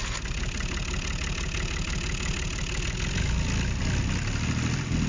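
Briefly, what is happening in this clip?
Tractor engine running steadily.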